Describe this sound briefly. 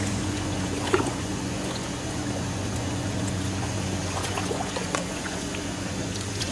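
Steady low drone of a running motor, like an idling boat engine.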